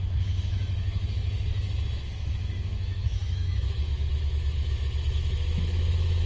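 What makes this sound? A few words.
vehicle engine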